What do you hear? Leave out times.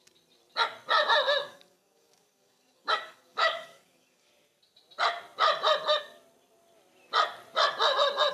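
An animal giving short, loud, barking calls.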